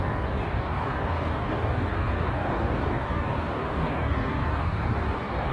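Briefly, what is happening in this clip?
Jet engines of a McDonnell Douglas MD-11 freighter on short final.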